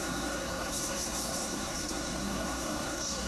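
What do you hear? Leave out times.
A wooden spoon stirring thick strawberry-rhubarb jam at a slow boil in a stainless steel pot, rubbing and scraping.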